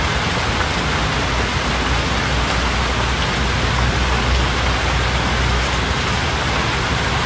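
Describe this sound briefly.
Steady rain falling, an even patter with no breaks.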